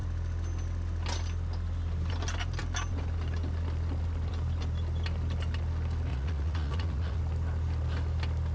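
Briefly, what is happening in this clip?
JCB excavator's diesel engine running steadily under load, with scrapes and knocks as the bucket drags through soil, roots and stones.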